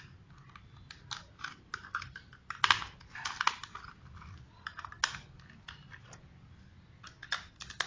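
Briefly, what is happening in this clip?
Irregular plastic clicks, taps and scrapes of a screwdriver working on the underside of a plastic toy RC car as it is handled.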